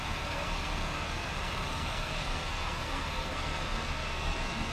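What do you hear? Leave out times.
Steady background hiss with a low hum and a faint thin whine, unchanging throughout.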